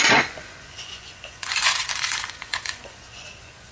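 Salt being taken up and sprinkled by hand over peeled potatoes in a plastic bowl: a short rustle at the start, then faint crinkly rustling around the middle, with a few small ticks after it.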